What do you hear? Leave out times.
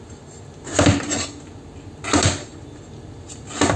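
All-steel Global chef's knife cutting tomatoes and knocking on a plastic cutting board.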